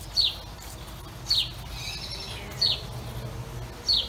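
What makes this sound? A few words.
bird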